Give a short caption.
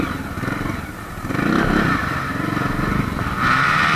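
Dirt bike engine running at low revs.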